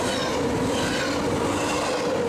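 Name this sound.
freight train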